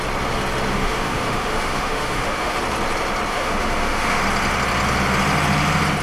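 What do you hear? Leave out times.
International Harvester tractor's diesel engine running.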